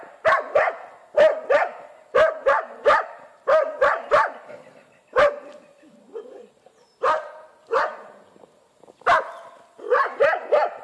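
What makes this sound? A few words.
dog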